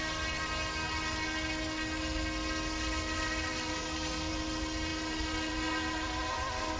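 UXIANG F09-S electric RC scale helicopter hovering: a steady whine of its motor and rotor, a strong hum with many higher tones held level.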